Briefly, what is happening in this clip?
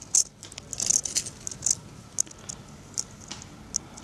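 Tabby-and-white cat scuffling and pouncing on dry leaves and dirt: rustling, crackling leaves and scratching paws, in irregular quick scuffles.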